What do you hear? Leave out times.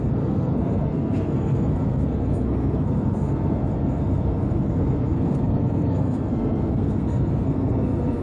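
Airplane cabin noise in flight: a steady low rumble with a faint steady tone running through it.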